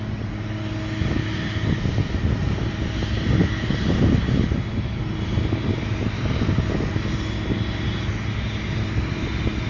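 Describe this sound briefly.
Steady engine drone from ground equipment on a flight line.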